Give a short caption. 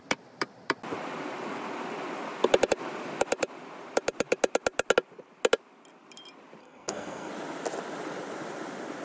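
Hammer driving nails into weathered wooden boards of a box fish trap.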